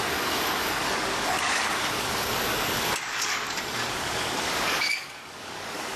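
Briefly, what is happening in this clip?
Steady city street traffic noise from passing cars and vans.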